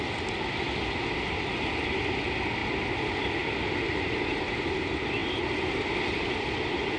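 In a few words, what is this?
ambient noise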